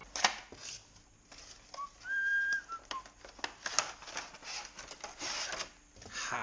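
Cardboard and plastic packaging rustling and clicking as a product box is opened and a moulded plastic tray is slid out. About one and a half seconds in comes a short whistle of three notes, the middle one held, and near the end a brief sound that falls in pitch.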